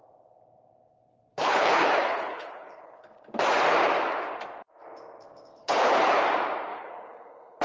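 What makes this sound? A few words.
pistol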